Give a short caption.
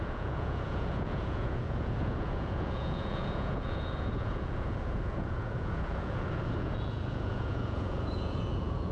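Riding noise from a motor scooter at about 30 km/h in city traffic: steady wind rush on the microphone with engine and tyre noise underneath.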